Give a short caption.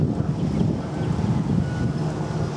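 Wind buffeting the microphone, a dense low rumble that rises and falls, with faint indistinct speech at times.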